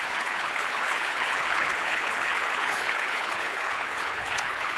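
Audience applauding: many hands clapping in a steady, even wash of applause.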